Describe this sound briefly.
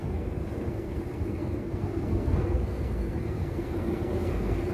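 A small boat's engine running steadily underway, a constant low rumble with a steady hum, with wind buffeting the microphone and water rushing along the hull.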